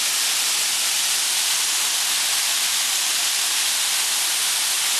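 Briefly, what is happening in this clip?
Steady rushing of a waterfall, water pouring over a curved weir into the pool below.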